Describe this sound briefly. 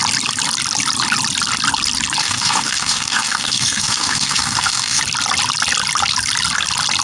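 Water trickling steadily out of the mouth of a black plastic storm drain pipe and running over wet leaves, an even, unbroken splashing hiss.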